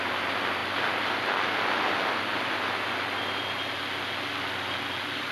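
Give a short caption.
Hexacopter's brushless motors and propellers whirring steadily in flight, with air rushing past, heard close up from on board.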